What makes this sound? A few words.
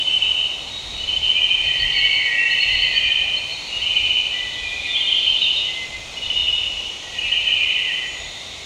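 bird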